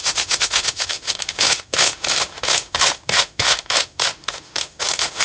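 A Crayola oil pastel scribbling across crumpled notebook paper, in quick back-and-forth scratchy strokes, several a second, with the paper crackling under the hand.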